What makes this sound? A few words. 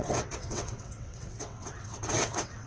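pliers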